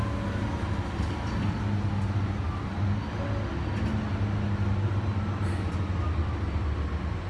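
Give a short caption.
Mercedes-Benz Citaro city bus heard from inside the passenger cabin while it drives.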